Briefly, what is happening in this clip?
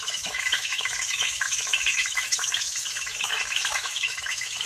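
Fish frying in hot oil in a steel wok: a steady sizzle and crackle.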